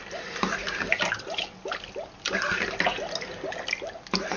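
Water poured from a small plastic pot over a guinea pig in shallow water in a stainless steel sink, splashing and trickling irregularly as the shampoo is rinsed out of its fur.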